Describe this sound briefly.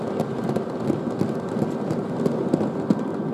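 Model railway locomotive (a model of SR USA-class 0-6-0T No.72) running with its goods wagons: a steady motor hum and wheel rattle on the track.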